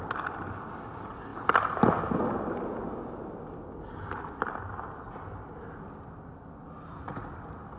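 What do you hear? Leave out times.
Hockey goalie's skates scraping and carving the ice, broken by sharp cracks and knocks of his gear striking the ice that echo around the rink.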